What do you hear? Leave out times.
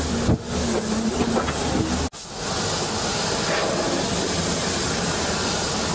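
Hot-water pressure washer jet spraying a truck's underside and wheels.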